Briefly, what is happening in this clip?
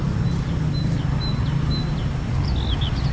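Low rumble of the rebuilt Bulleid West Country Pacific 34027 'Taw Valley', a three-cylinder steam locomotive, heard at a distance working a train and growing slightly louder as it approaches.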